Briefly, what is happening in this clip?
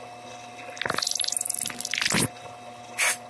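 Drill press running a counterbore bit into the neck-mounting holes of a wooden guitar neck.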